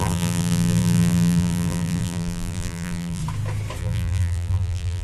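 Parboiled potato strips and their cooking water tipped from an aluminium pot into a plastic colander over a steel bowl, draining, over a low steady hum that is loudest in the first two seconds and sinks lower and fainter later.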